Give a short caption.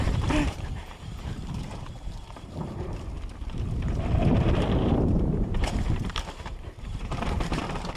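Downhill mountain bike ridden fast over wooden boardwalk planks: tyres rumbling and knocking on the boards, with the frame and chain rattling, and the noise rising and falling as the trail changes.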